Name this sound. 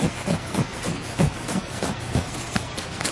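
fabric scratching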